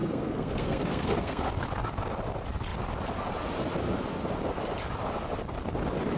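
Wind buffeting the microphone over the steady rush of waves against the hull of a Maxi 95 sailboat under sail in choppy water.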